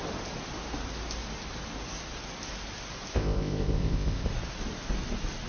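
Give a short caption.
Steady rain with rolling thunder.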